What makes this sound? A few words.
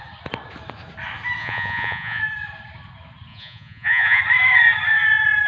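rooster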